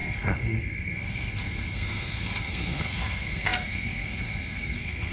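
Night insects, crickets among them, chirping steadily: a continuous high trill under a fast, even pulsed chirping. A single faint click comes about two-thirds of the way in.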